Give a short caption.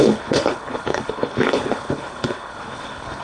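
Handling noise.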